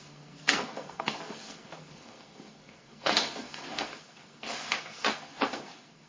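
Thin plastic grocery bags rustling and crinkling in several short bursts as a dog noses and digs through them.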